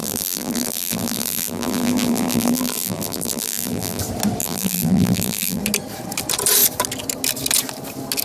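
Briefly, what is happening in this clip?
Cordless drill running in short spurts to back out the bolts holding a pot mould together, with metal bolts clicking and clinking as they come loose and drop onto the concrete ground.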